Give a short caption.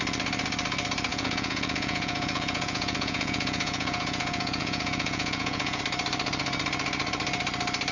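Roof-bolting drill rig running steadily in a coal mine: a loud, unbroken machine noise with a constant hum under it.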